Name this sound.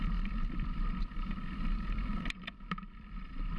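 vehicle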